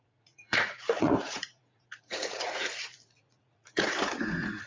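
Ceramic mug set down on a table with two sharp knocks about a second in, then rustling and a bump as a cardboard mailing box is picked up and handled.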